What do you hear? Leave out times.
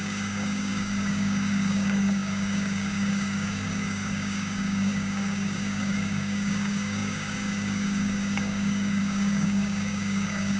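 Flying inflatable boat's engine and rear pusher propeller running loud and steady at an even pitch as the boat skims across the water at speed.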